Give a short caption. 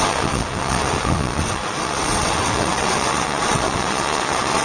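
Steady rushing noise with gusty wind buffeting on the microphone, over the hiss of an open-air shipyard.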